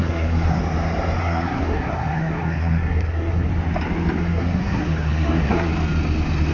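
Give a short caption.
Kubota KX161-3SZ mini excavator's diesel engine running steadily under hydraulic load as the machine slews and works its boom, arm and bucket. The engine note dips briefly a few times as the load changes.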